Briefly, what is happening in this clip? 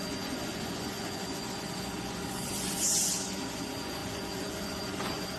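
Steady hum of plastic injection molding machinery running.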